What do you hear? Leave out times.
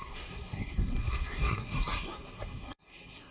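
Several voices talking.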